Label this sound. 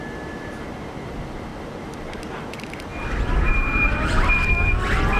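railcar mover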